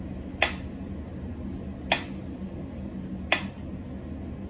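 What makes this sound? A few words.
metronome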